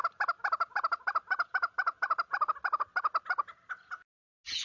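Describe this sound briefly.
Chukar partridge calling.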